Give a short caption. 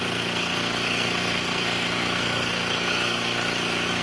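Small stationary engine on a belt-and-pulley torque test rig running steadily at an unchanging speed.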